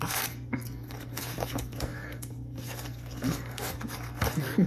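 Close-miked eating sounds of a cinnamon roll: chewing with small crinkling, crackling noises and scattered clicks, and a short pitched sound near the end as the loudest moment.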